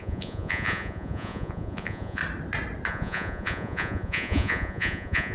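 A person making a run of sharp clicks: two just under half a second in, then a steady series of about three a second until near the end.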